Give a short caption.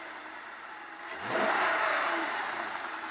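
Audi RS5's 4.2-litre V8 FSI engine idling and being blipped with the hood open.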